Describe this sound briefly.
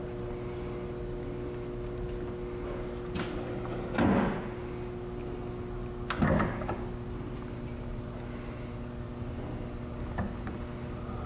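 Wooden weight-driven kinetic sculpture (Clayton Boyer's Steampunk Impulse Engine) running.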